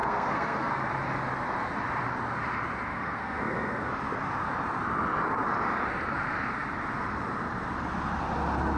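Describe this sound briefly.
Highway traffic going past.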